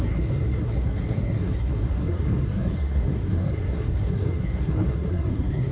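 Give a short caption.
Embraer E190's GE CF34 turbofan engines spooling up to takeoff thrust, heard from inside the cabin.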